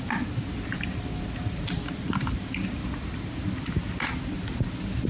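Scattered faint clicks and taps, about nine in all at an uneven pace, the sharpest about four seconds in, over a low steady hum.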